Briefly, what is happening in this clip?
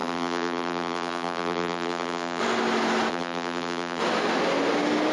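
Steady noise of busy city-road traffic: cars, buses and motor scooters passing.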